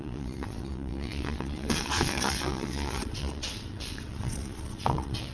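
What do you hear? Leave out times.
Thick grits being stirred in a stainless saucepan with a whisk and a silicone spatula: soft wet squishing and scraping against the pan.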